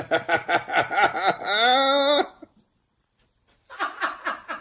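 An English bulldog farting: a long, fast flutter that ends in a drawn-out squeaky tone and stops suddenly. A person starts laughing about a second later.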